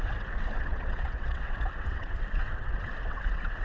R. da Igreja, Furnas, Portugal - Parque Terra Nostra
Recording Terra Nostra Park water .Azores - Recording in the frame of the project "Terra Nullius" artistic residency @ Arquipélago with Paula Diogo.
hydrophone . recording with a Sound Device. by João Bento.
São Miguel, Açores, Portugal, 9 September 2020